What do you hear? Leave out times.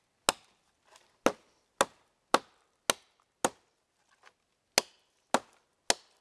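Wetterlings large hunting axe chopping into a dry, barkless pole.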